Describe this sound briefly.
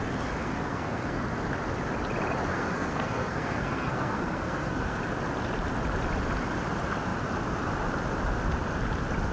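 Steady wind noise on the microphone over water lapping at the shoreline.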